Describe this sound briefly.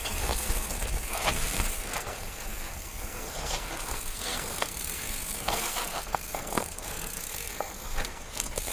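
Mountain bike riding fast down a dirt forest trail, heard from a camera on the bike.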